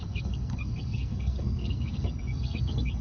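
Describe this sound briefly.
A flock of young chicks peeping: many short, high chirps scattered irregularly, over a steady low hum.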